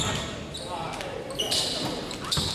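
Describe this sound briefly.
Basketball bouncing on a hardwood gym floor, struck again and again, under indistinct voices of players and onlookers, all echoing in a large gym.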